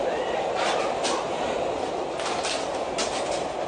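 Subway train running, heard from inside the car: a steady, even rumble, with a few sharp clacks from the wheels on the track spread through it.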